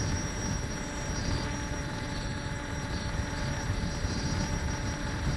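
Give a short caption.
HobbyKing Breeze FPV model plane's electric motor and propeller running at a steady whine, picked up by the onboard camera, with wind rumble over the microphone.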